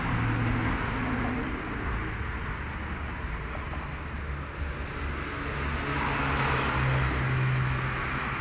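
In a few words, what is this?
diesel engine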